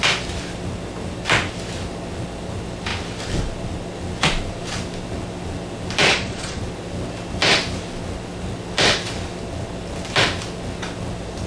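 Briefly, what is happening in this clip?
Chef's knife chopping bell pepper on a plastic cutting board.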